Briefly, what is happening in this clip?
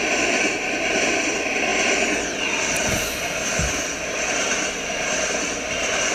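Freight train of covered grain hopper cars passing close by: a steady rush and rumble of steel wheels on the rails, swelling and easing slightly as the cars go by.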